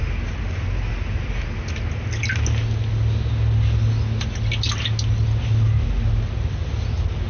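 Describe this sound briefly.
Water dripping and splashing from a wet sponge and the wet fur of a baby monkey being bathed, heard as scattered short drips over a low steady rumble.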